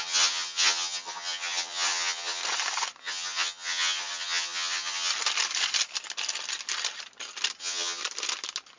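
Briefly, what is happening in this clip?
Clear plastic bags of building-brick parts crinkling and rustling as they are lifted and handled, with occasional sharp clicks and short pauses.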